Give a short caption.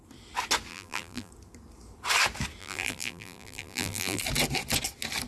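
Packing tape and cardboard on a toilet's shipping carton being torn and scraped open in several rough bursts with pauses between.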